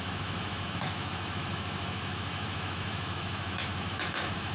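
A few light clicks and clinks of small laptop screws and a screwdriver being handled and set down on a tabletop: one about a second in, then a quick cluster near the end, the last the loudest. A steady low hum runs underneath.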